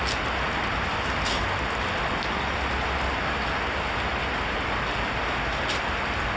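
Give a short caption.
Steady, even background hiss with a few faint scattered ticks.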